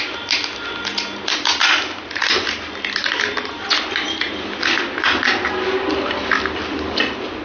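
Crisp pani puri shells crackling and cracking under the fingers as they are broken open and filled, in irregular sharp clicks.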